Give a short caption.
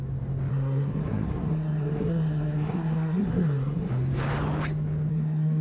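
Sea-Doo RXP-X 300 personal watercraft, with its supercharged three-cylinder Rotax engine breathing through a Riva Racing free-flow exhaust, running at steady high speed.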